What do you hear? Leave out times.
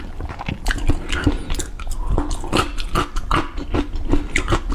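Close-miked chewing of spicy shell-on seafood, with many crisp crunches and wet chewing sounds.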